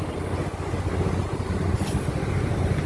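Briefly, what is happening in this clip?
Street traffic.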